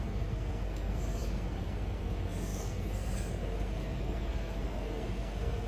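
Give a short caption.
Interior of a moving MTR Island Line Q-Train metro car: the steady running rumble of the train in the tunnel.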